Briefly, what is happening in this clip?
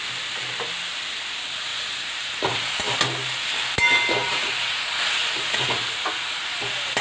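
Momo filling of crumbled soya, onion, carrot and cabbage sizzling as it is stir-fried in oil in a kadhai.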